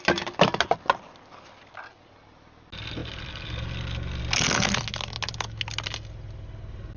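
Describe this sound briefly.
Objects crushed under a slowly rolling car tyre on asphalt: scattered sharp cracks and crunches, with stretches of steady low noise between them.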